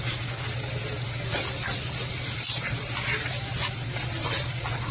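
Spoons scraping and clicking as a tofu batter is shaped into balls: a handful of short scrapes and ticks over a steady low hum.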